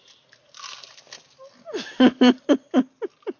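A child biting and chewing crunchy fried food, with soft crunches, then a short run of quick laughter, the loudest part, in the last second and a half.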